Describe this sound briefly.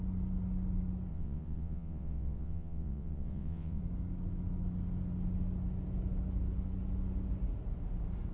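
Chrysler Valiant CM's 265 Hemi straight-six heard from inside the cabin while driving, a steady engine drone over road rumble.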